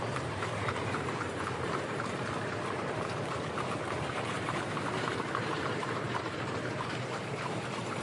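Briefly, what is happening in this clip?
A dense, continuous clatter of many quick knocks over a steady hiss.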